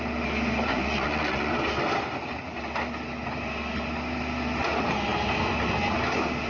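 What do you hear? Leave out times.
Diesel engine of a JCB tracked excavator running steadily under load while its bucket digs into a rocky hillside, with irregular knocks and clatter of rock and soil.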